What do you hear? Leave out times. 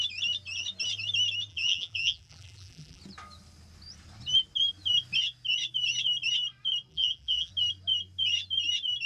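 Baby ring-necked pheasant chicks peeping.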